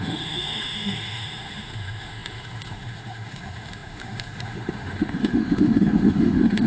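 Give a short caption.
Scuba diver breathing through a regulator underwater.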